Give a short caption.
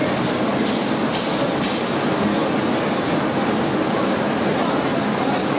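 Waste plastic film and woven-bag crusher and washing line running: a steady, loud machine din as the crusher shreds the film and discharges it onto the conveyor.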